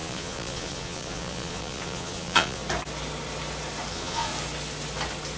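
Fajita-blend vegetables sizzling steadily in a frying pan on an electric stove, with two sharp clinks of kitchenware against the pan about two and a half seconds in and a few lighter taps after.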